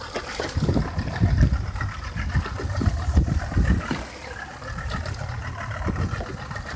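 Yamaha 75 hp outboard motor idling, with wind buffeting the microphone in irregular low gusts.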